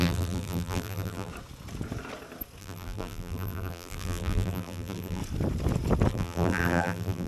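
Mountain bike rolling fast over dirt singletrack and roots, with tyre noise and an irregular clatter of the frame and chain rattling over bumps, picked up by a camera mounted on the bike.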